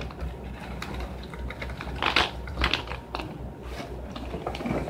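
An open cereal box and its plastic inner bag handled, giving a few short, faint crinkly rustles and clicks between about two and three and a half seconds in.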